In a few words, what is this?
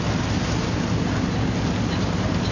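boat engine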